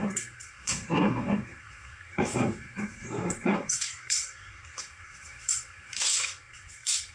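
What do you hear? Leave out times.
Plastic seal and cap piece being peeled and pulled off a Ramune soda bottle: an irregular run of crinkles and crackles.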